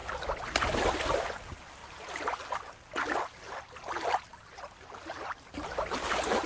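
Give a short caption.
Shallow water lapping and sloshing at the shore, coming in irregular surges.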